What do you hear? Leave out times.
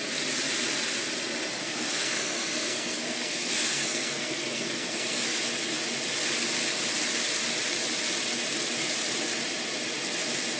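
CamVac dust extractor running on one of its two motors, drawing air and sawdust up a hose into a Thien cyclone separator: a steady motor drone with a rush of air.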